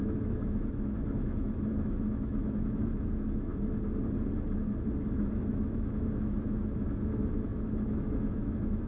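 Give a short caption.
New Holland TX66 combine harvester running steadily while harvesting wheat, heard from inside the cab: a constant low drone with a steady hum over it.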